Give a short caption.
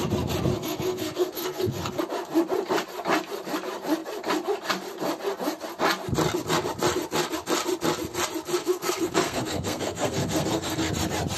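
Japanese single-edged hand saw cutting across a small fatwood branch, in rapid back-and-forth strokes that keep an even rhythm.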